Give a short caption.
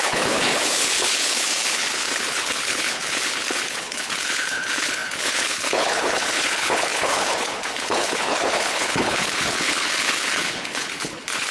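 Fireworks going off: a dense, unbroken crackling and popping.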